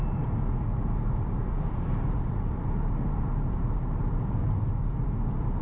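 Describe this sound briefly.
Steady low rumble of road, tyre and engine noise inside the cabin of a 2007 Mercedes-Benz E320 CDI, its 3.0-litre V6 diesel cruising at highway speed.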